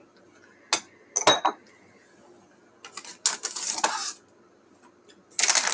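Two sharp clinks about half a second in, then crinkling of a plastic snack bag as it is pulled from a cardboard box and handled, with a second short burst of crinkling near the end.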